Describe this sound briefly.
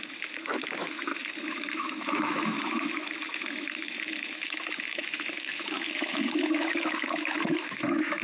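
Underwater sound picked up by a submerged camera: water moving and gurgling around it, dotted with many small clicks.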